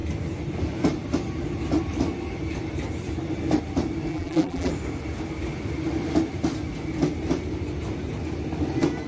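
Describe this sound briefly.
A KAI Commuter electric multiple-unit train runs past close by, its wheels clacking repeatedly over the rail joints over a steady low hum.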